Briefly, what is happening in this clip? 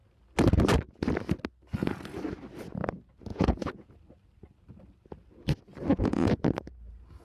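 Car engine idling with a steady low hum under quiet mumbled talk.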